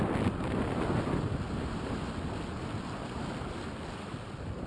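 Wind buffeting the microphone over the steady rush of water along the hull of a sailboat under way.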